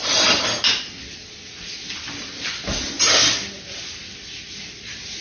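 Plastic toy-track play: a Hot Wheels loop track and die-cast toy cars being handled, with scraping and clattering, a sharp click just under a second in and a louder rushing clatter about three seconds in.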